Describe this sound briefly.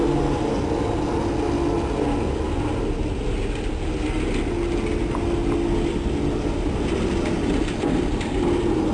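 LEGO monorail train's small electric motor running as the train drives along the plastic monorail track.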